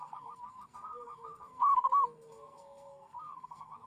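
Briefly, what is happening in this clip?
Zebra doves (perkutut) cooing over and over.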